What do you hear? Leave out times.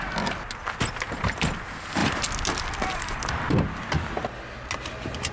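Car handling sounds: doors and a tailgate clunking and latching, handles clicking and a seatbelt being pulled out and buckled, in a string of sharp clicks and knocks.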